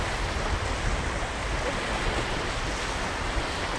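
Steady seaside ambience of surf washing on a sandy beach mixed with wind rumble, with no distinct events standing out.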